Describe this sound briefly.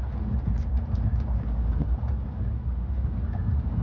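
A truck driving over a rough dirt ranch track.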